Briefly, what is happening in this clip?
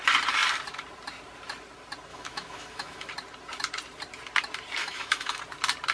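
Small screwdriver blade clicking and scraping against a plastic RC-car gearbox housing as its snap-together clips are pried apart: scattered light plastic clicks and taps.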